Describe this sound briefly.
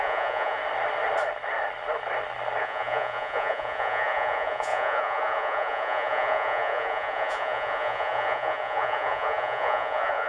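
A weak FM signal on the 2 m band coming through a Yaesu transceiver's speaker: steady receiver hiss with faint, fading speech from a distant EchoLink node.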